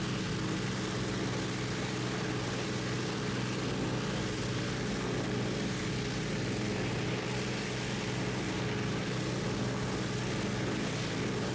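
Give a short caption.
Avro Lancaster's Rolls-Royce Merlin V12 piston engines running steadily on a ground engine test, propellers turning.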